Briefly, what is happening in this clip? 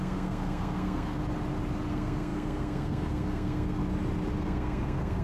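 Steady motor-vehicle noise with a faint low hum throughout.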